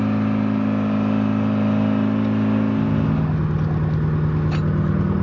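Telehandler's diesel engine running steadily at raised revs, then dropping to a lower, rougher pitch about three seconds in. A couple of sharp metallic clinks come near the end.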